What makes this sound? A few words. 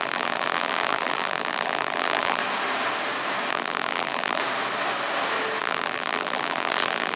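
subway train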